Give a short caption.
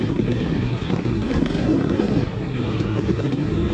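Two-stroke dirt bike engine, a Husqvarna TC250, running along a trail. Its pitch rises and falls continually as the throttle is worked.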